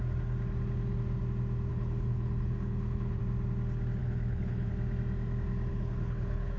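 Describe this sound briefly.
John Deere 318G skid steer's diesel engine running steadily at idle.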